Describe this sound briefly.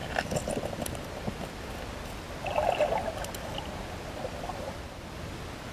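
Underwater river ambience picked up by a submerged camera.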